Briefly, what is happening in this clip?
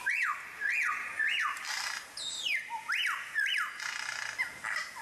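Bird calls played through handheld portable loudspeakers: a dense, overlapping run of quick squawks and chirps, each sweeping downward in pitch.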